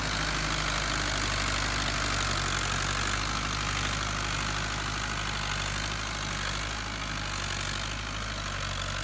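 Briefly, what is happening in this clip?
Fiat 70-66 tractor's four-cylinder diesel engine running steadily under load while pulling a plough.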